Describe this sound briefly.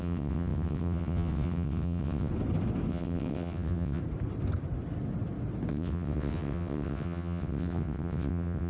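Automatic car wash heard from inside the car: a steady low rumble of the wash machinery and spraying water, with the hanging soft-cloth strips slapping and rubbing over the windshield.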